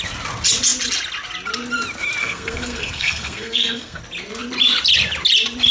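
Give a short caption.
A flock of budgerigars chirping and chattering in irregular loud bursts, with wing flutters as birds take off.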